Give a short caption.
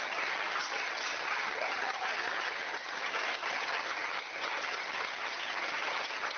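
Audience applauding steadily, a dense, sustained clapping.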